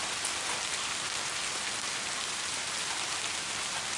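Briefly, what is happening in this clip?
Steady rain falling, an even hiss with sharp single drops ticking now and then.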